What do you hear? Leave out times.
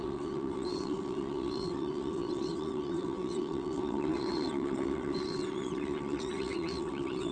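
Many short, high bird chirps over a steady hum.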